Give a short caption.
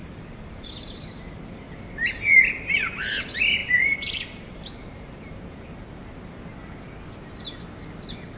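A songbird singing.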